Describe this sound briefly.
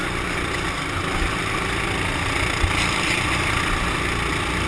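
Racing kart engine running hard, heard from the driver's helmet, its pitch rising and falling as the kart speeds up and slows for corners.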